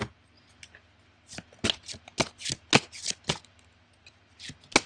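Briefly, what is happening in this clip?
A deck of divination cards being shuffled by hand. A few isolated card taps come first.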